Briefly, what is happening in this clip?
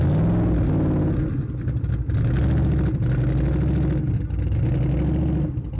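Turbocharged Fox-body Mustang drag car's engine revving up.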